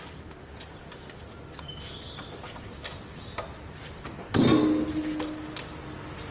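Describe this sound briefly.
A ratchet wrench working the car's 21 mm oil pan drain plug loose.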